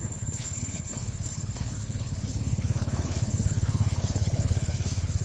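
A small engine running with a fast, even low pulse, growing louder about three seconds in and then cutting off suddenly, with a thin steady high tone above it.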